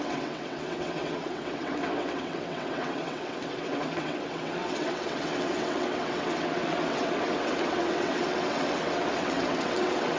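DC electric motor turning a chipper shredder rotor, run on 18 volts through a speed controller, with a steady mechanical hum. It gets gradually louder from about halfway through as the throttle voltage is raised and the motor speeds up past 800 RPM.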